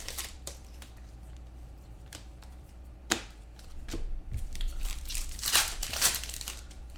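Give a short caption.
Foil trading-card pack wrapper being torn open and crinkled, with the cards inside handled.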